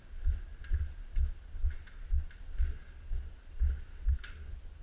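Footsteps of a person walking at a brisk pace, heard as dull low thumps about twice a second through a body-worn camera, with faint clicks and crunches from debris underfoot.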